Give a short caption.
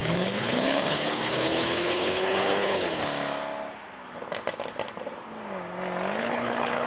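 Jaguar F-Type SVR's supercharged V8 accelerating away.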